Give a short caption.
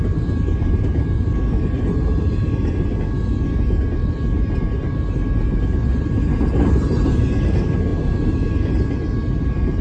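Double-stack intermodal container cars of a BNSF freight train rolling past close by: a steady, loud rumble of wheels on rail. Under it runs a constant two-pitch ringing tone from the grade-crossing signal.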